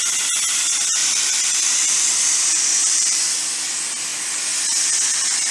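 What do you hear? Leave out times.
Paint spray gun hissing steadily as coating is sprayed onto long steel pipes, with a faint steady low hum underneath.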